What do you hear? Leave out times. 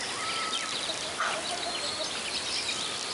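Free-range hens clucking quietly as they walk.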